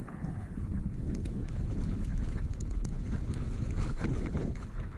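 Wind buffeting the microphone of a camera on a moving mountain bike, a steady low rumble, with scattered light clicks and rattles from the bike riding over snow.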